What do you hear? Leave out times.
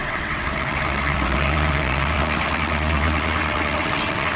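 Hummer H1 engine running at low revs as the truck crawls over steep rock.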